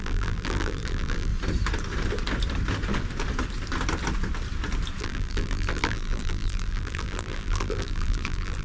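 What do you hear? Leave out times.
Steady rain falling, with many separate drops striking close by.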